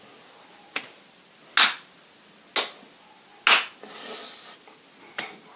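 Sharp slaps of a hand on a bare wrist and forearm, struck one at a time about a second apart: three clear smacks in the middle, with fainter taps about a second in and near the end. These are the penalty slaps of a rock-paper-scissors game, given to the loser.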